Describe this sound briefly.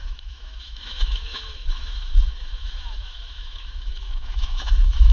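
Muddy water sloshing and splashing as people wade through a mud pit, with faint voices.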